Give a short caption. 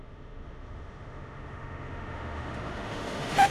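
A car drives up and pulls to a stop.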